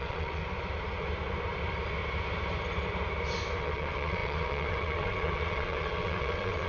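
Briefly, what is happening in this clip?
Class 08 diesel shunter's six-cylinder diesel engine running steadily under load as it hauls two coaches, a low drone with a steady tone that grows gradually louder as the train draws nearer.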